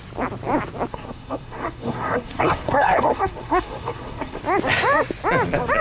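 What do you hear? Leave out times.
Newborn Akita puppies squeaking and whimpering.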